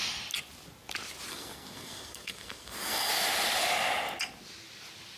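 A couple kissing: several wet lip smacks and breaths, with a longer breath about three seconds in.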